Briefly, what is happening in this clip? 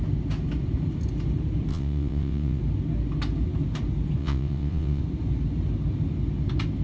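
Steady low drone of an airplane heard from inside the cabin, engines and airflow, with a few brief clicks over it.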